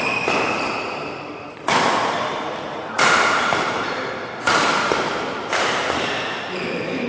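Badminton rackets striking a shuttlecock back and forth in a doubles rally: seven sharp hits about a second or so apart, each ringing on in the echo of a large hall.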